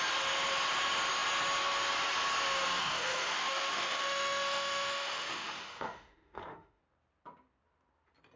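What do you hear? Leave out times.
Electric abrasive cut-off disc tool cutting galvanized steel C-profile.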